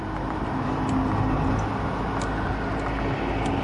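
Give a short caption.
Road traffic noise on a street.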